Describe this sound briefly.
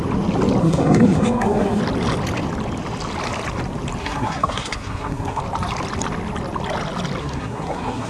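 Wind buffeting the camera microphone over water lapping and splashing around a sit-on-top fishing kayak as it is paddled.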